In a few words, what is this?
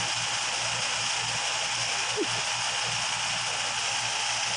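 room noise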